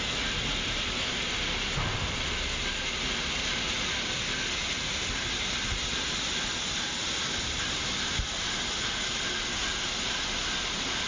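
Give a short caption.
Steam hissing steadily and loudly from an LNER A4 Pacific steam locomotive, No. 4464, as it moves slowly through a station.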